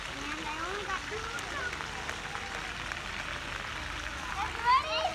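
Children's voices and calls over a steady wash of splashing water, with one louder high child's call about five seconds in.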